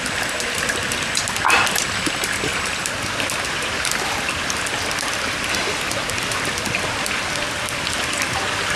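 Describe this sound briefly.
Steady rush of flowing water, with scattered light clicks and taps from food being handled on a wooden board.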